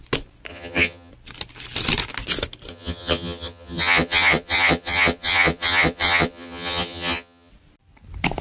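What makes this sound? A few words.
toy airbrush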